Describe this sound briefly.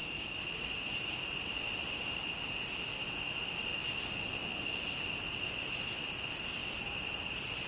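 Night chorus of crickets and other insects.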